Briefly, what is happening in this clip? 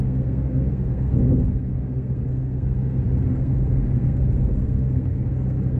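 Car driving at cruising speed: a steady engine hum under road rumble.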